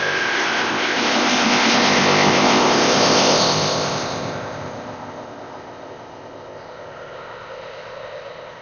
Airplain landing
The recording was made on 30. 05. 2022. in Budapest, Liszt Ferenc International Airport. Not the best quality but usable.